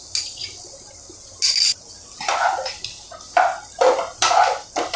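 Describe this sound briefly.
A spatula stirring potatoes and peas in a non-stick frying pan.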